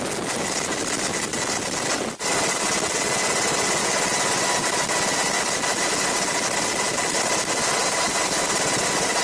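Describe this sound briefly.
Coast Guard MH-60 Jayhawk helicopter heard from inside the cabin in flight.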